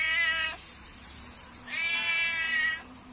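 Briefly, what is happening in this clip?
Domestic cat meowing over and over.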